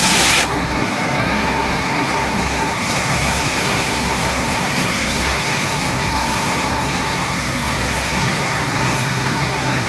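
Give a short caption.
Farm tractor's diesel engine running steadily under load, driving a PTO-powered forestry mulcher whose rotor shreds brush and small trees.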